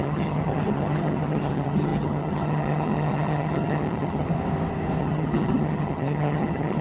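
Shin-Keisei electric train running along the track, heard from inside the front car: a steady rumble with a continuous motor hum. A few clicks from the wheels over the rails come through, loudest about one and a half and five seconds in.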